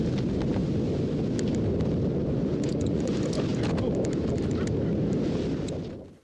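Wind rushing over an action camera's microphone while skiing fast through powder: a loud, steady rumble with scattered sharp ticks. It cuts off abruptly about six seconds in.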